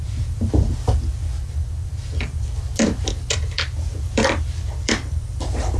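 A quick run of about seven sharp clicks and taps in the second half, the first and last the loudest, over a steady low hum.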